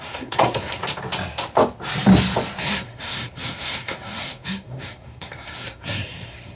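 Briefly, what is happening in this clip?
Handling noises: objects and a power cord being placed and shifted on top of a shelf unit, with scattered light knocks and rubbing.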